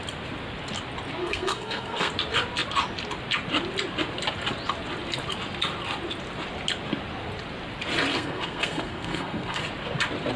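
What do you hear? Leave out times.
Close-up eating sounds: wet chewing and lip smacks, with fingers mixing and scooping rice and curry on a steel plate. Many small irregular clicks.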